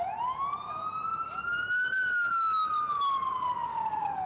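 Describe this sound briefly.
FDNY fire apparatus siren wailing loudly.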